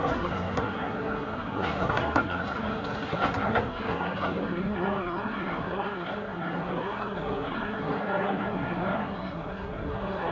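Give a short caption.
A2-class tram running slowly along its track: a steady hum with a higher whine over it, and scattered clicks from the wheels on the rails.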